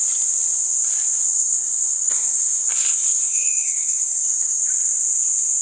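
A steady, high-pitched drone of insects from riverside forest, unbroken throughout. A short falling whistle comes in about three and a half seconds in.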